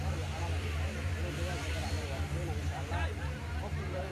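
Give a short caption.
A man speaking continuously into a handheld microphone, over a steady low rumble.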